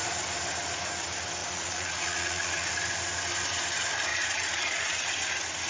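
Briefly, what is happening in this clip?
Amtrak passenger train's diesel locomotive running with a steady low hum, gradually getting quieter.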